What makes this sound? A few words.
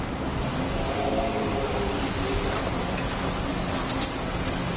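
freight train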